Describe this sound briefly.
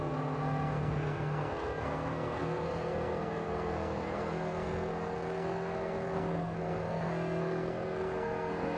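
Oliver farm tractor's engine running hard under full load as it drags a weight-transfer pulling sled: a loud, steady drone.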